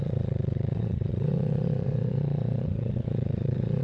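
Dirt bike engine running steadily while the bike is ridden. The note dips briefly twice, about a second in and again around three seconds in.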